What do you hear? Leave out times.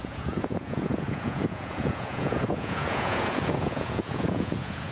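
Small waves washing up a sandy beach, with strong wind buffeting the microphone throughout.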